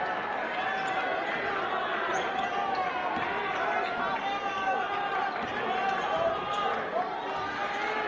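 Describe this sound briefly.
A basketball dribbled on a hardwood gym floor, heard under the steady talking of a large crowd of spectators.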